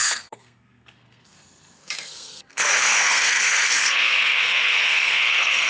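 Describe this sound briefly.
Instant Pot Pro Crisp pressure cooker venting steam through its release valve.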